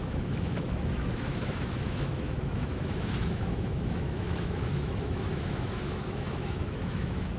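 Wind buffeting the microphone over open water, with a steady low rumble under a hiss of water.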